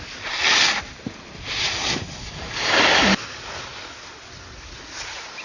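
Snowboard edges scraping through slushy spring snow on each turn: three loud swooshes about a second apart, the last cut off abruptly, then quieter, steadier scraping.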